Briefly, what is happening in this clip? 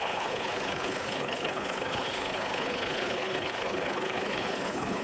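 Handheld electric demolition hammer chiselling into a concrete slab: a steady, rapid hammering rattle with no pause.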